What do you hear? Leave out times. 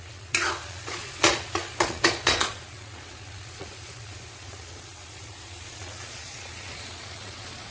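Metal spatula scraping and knocking against a metal pan as thick onion-tomato pav bhaji masala is stirred.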